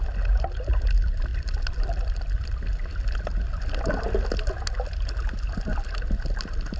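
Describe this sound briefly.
Underwater sound picked up by a camera held below the surface while snorkelling over a coral reef: a steady, muffled low rumble of moving water, with scattered sharp clicks throughout.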